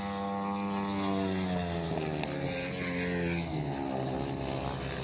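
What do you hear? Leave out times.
Long-track racing motorcycle engines at full throttle. The engine note holds high.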